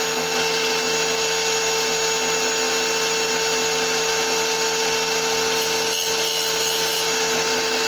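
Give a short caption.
Small electric wet tile saw running at a steady pitch while a piece of rock is cut to make dice.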